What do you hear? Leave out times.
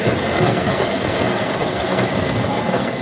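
Merritt sewing machine running steadily as it stitches a seam through cotton fabric.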